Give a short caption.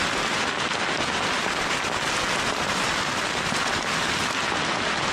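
Heavy rain falling steadily, a dense unbroken hiss of drops.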